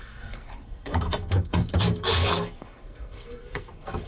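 Cordless drill-driver running in a few short bursts about a second in, backing out screws, mixed with clicks and knocks of metal parts being handled.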